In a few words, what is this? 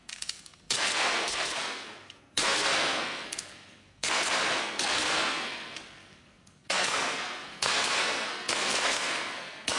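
gunshot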